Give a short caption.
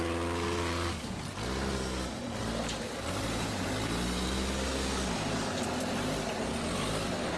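Engine of a custom-built 4x4 trial buggy revving up and down as it crawls over rocks, its pitch rising and falling several times.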